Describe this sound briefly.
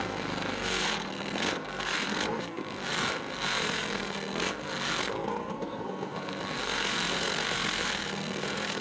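Several two-stroke motorcycles riding slowly as a group, their engines running and revving up and down, with repeated bursts of hiss over the engine sound.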